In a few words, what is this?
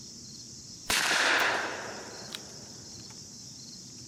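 revolver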